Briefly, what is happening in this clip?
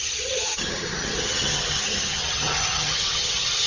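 Power tool grinding against metal.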